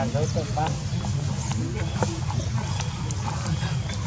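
A macaque's short, wavering squeal in the first second, followed by scattered light clicks over a steady low rumble in the background.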